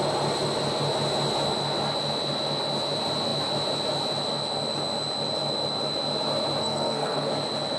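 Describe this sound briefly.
A monolayer blown film extrusion line running: steady drone from the extruder's electric drive motor and gearbox, with a constant high-pitched whine over it.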